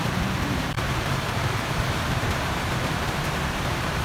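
Steady rushing noise of falling water, even throughout, with one faint click about a second in.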